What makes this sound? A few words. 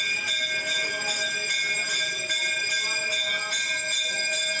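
bell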